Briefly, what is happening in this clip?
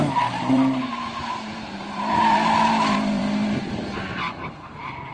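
Slalom cars driven hard through a cone course: engines revving up and dropping back again and again as they accelerate and brake between the cones, with tyres squealing in the tight turns.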